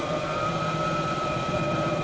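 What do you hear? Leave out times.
Electric hand mixer running steadily, its beaters turning in a bowl of batter; the motor's whine wavers slightly in pitch.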